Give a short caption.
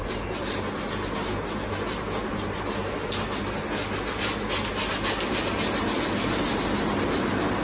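Flat paintbrush scrubbing thick paint onto a large board, a rapid, irregular run of scratchy rubbing strokes.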